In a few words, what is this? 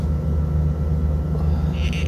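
hand gripper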